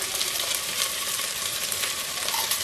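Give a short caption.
Chopped onion, whole spices and raisins frying in olive oil in a stainless steel pot: a steady sizzle full of fine crackling.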